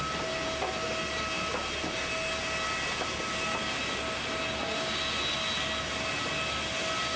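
Steady turbine whine from a parked jet airliner, several high tones held level over a low rumble.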